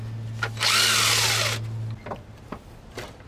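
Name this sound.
power drill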